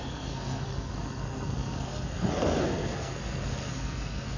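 Steady low engine rumble, with a brief rushing burst of noise about two and a half seconds in.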